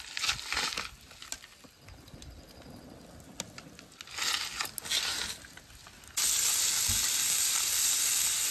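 Steaks sizzling on the grate of a wood-fired campfire grill, a steady hiss that starts abruptly about six seconds in. Before it, quieter scattered crackles and clicks.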